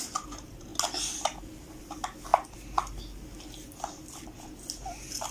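Light clicks and taps of a miniature toy pot and its lid being handled, a handful of short, scattered knocks.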